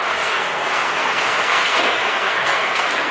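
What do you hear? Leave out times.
Ice hockey game in play in an indoor rink: a steady rush of skates on the ice, with scattered knocks of sticks and puck and voices shouting.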